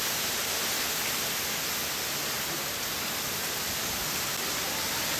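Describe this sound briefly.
Typhoon wind and heavy driving rain: a dense, steady rush of noise with the wind buffeting the microphone.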